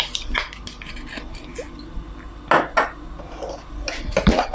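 Kitchen handling noises: a few sharp clicks and light knocks of utensils and containers, scattered through, with a small cluster near the end.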